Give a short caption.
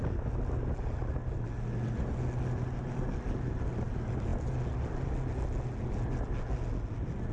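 Snowmobile engine running steadily at riding speed, heard from on board the sled, with heavy wind buffeting the microphone. The engine note steps up and down a little now and then.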